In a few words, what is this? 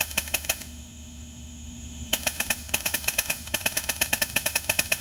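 airsoft rifle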